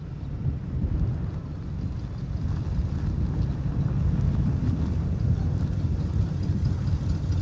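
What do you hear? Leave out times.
An old pickup truck drives up and comes to a stop.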